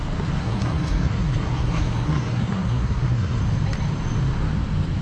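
Steady low rumble of road traffic, with faint voices and a few light clicks.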